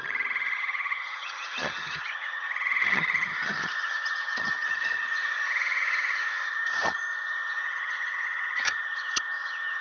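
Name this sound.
croaking animals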